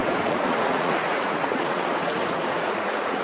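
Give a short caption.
Fast, shallow river current rushing and splashing around the legs of an angler wading in it: a steady rush of water.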